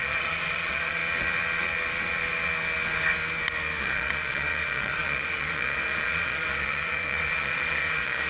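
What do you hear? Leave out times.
A-Stock hydroplane's stock outboard motor running hard at racing speed, heard from the boat, its pitch wavering and dipping briefly a couple of times, over the rush of water and spray against the hull. A few sharp knocks cut through now and then.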